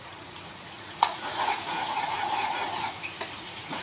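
A steel spoon stirring sizzling chilli-soy gravy in a nonstick wok. There is a sharp tap of the spoon on the pan just over a second in, then a louder stretch of sizzling and stirring for about two seconds that eases off towards the end.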